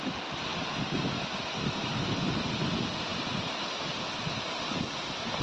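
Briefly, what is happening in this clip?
Waterfall cascading down a steep rock face.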